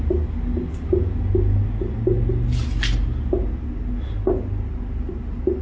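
Marker pen writing on a whiteboard: soft taps and strokes, with one louder scrape about three seconds in, over a low hum.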